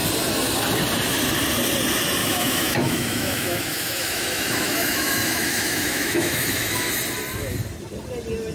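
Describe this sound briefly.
BR Standard Class 4 tank steam locomotive at close range.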